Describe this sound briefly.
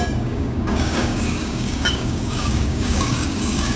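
A metal spoon scraping and scooping fried rice in a ceramic bowl, with a few sharp clinks of metal on china.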